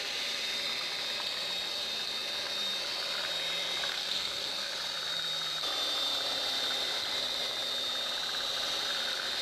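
Electric hand mixer running steadily at speed, its twin beaters whisking thin cake batter in a bowl, with a constant high motor whine.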